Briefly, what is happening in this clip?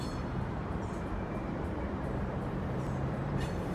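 Norfolk Southern EMD diesel-electric locomotives approaching slowly, their two-stroke diesel engines giving a steady low rumble with a held low tone that grows slightly louder.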